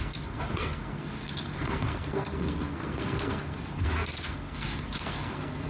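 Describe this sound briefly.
Small clicks and light taps of iPhone 6 replacement LCD screen assemblies being handled and plugged into a test phone.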